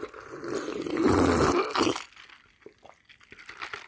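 A person takes a long sip of soda from a paper cup, a noisy slurping sip that builds to its loudest about one and a half seconds in, followed by a few faint mouth clicks.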